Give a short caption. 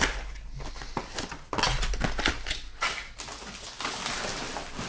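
Foil card-pack wrappers crinkling and trading cards being shuffled and handled on a tabletop: irregular rustles and small clicks.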